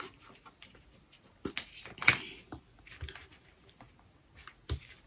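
A handful of faint, irregular clicks and taps of objects being handled, over near silence.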